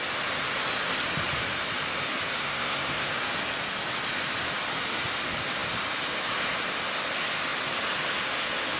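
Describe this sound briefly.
Steam locomotive 35018 'British India Line', a rebuilt Merchant Navy class Pacific, hissing loudly and steadily as steam escapes from its cylinder drain cocks and from the safety valves blowing off.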